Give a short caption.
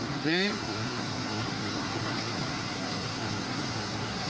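Commercial cold room condensing unit running steadily: the 7 HP R22 compressor and its condenser fan give a steady hum with a fan rush.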